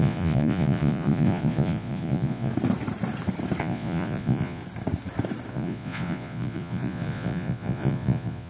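Hooves of several heavy draft-type horses trotting and cantering on soft, muddy ground: a quick run of dull thuds, loudest at first and fading as the herd moves off.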